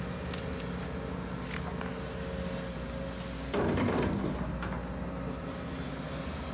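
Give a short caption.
Case CX210D excavator's diesel engine and hydraulics running steadily.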